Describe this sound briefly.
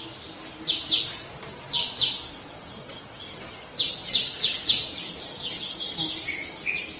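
Birds chirping.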